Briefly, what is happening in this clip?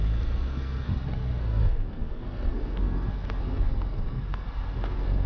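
Wind rumbling on the microphone of a camera moving along a road, with steady road and vehicle noise and a few faint taps.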